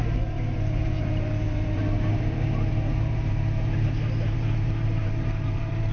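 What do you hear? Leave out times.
John Deere 4700 self-propelled sprayer driving down the road, heard from inside the cab: the diesel engine drones steadily at travel speed, with a strong low hum and a faint steady whine above it.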